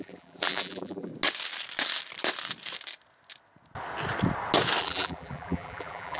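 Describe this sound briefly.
High-current DC arcing as a copper rod fed by four lead-acid batteries in series (about 48 V) is struck against a laptop: a string of sharp cracks.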